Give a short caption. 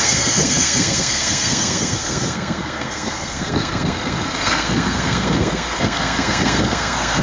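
Volvo L150E wheel loader's six-cylinder diesel engine running as the machine lowers its bucket and drives off.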